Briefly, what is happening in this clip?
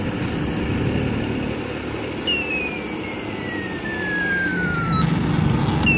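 Motor-vehicle traffic on the road.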